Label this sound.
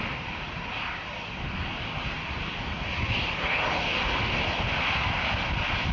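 jet engine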